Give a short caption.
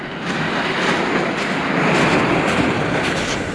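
Loaded plastic Jet Sled dragged over pond ice.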